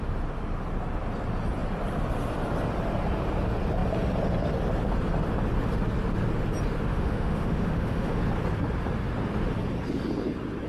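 Street traffic: a vehicle passes close by, its rumble swelling to a peak about halfway through and then fading.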